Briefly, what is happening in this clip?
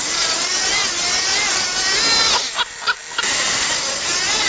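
Small nitro RC truck engine revving at high pitch, its whine rising and falling as the throttle changes.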